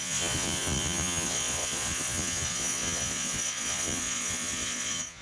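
Electric demolition hammer driving a long steel bearing pin down through a Diamond Pier's concrete head into the ground: rapid, steady hammering with a high motor whine, cutting off suddenly about five seconds in.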